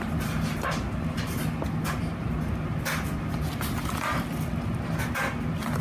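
Steady low room hum with about six small, sharp clicks and knocks at irregular intervals, the loudest between about three and five seconds in.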